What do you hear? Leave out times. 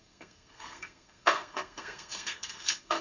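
Handling noise from a 3-LCD projection TV's optical assembly, its plastic housing and steel mounting frame clicking and knocking irregularly as the lens block is lifted and turned.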